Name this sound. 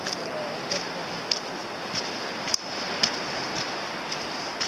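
footsteps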